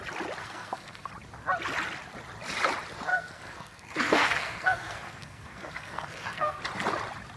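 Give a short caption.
Small waves lapping and splashing irregularly against the shore, with short, repeated calls of a water bird throughout.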